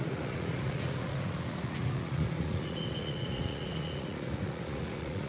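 A steady low mechanical rumble, with a faint thin high tone lasting about a second near the middle.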